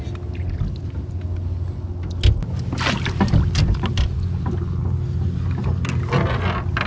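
A dip net plunging and churning in shallow water beside a boat, splashing in two bursts, with a sharp knock just before the first, over a steady low hum.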